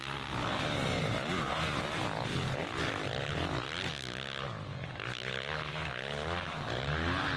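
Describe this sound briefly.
Four-stroke motocross bikes racing, their engines revving up and down repeatedly as they accelerate and back off.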